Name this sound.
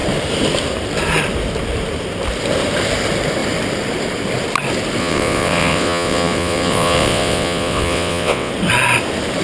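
wind and surf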